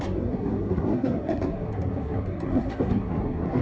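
Inside a JR East 719 series electric multiple unit on the move: a steady low rumble of the car, with irregular clicks of the wheels over rail joints and a faint steady hum.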